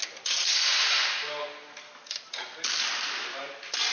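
Pre-charged pneumatic air rifles firing on an indoor range: three sharp cracks, half a second in and about a second apart near the end, each trailing a hiss of echo that fades over a second or so. A few fainter clicks come between them.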